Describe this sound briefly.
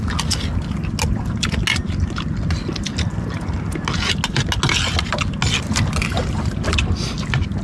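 Water sloshing against a small fishing boat over a steady low rumble.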